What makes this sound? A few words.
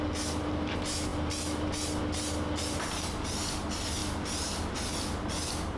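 spray can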